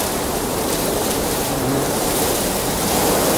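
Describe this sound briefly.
Outdoor wind.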